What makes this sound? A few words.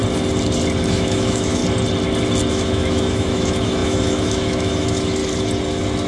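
lathe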